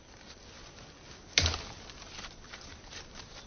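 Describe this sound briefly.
Dry dead spruce branches being snapped off by hand.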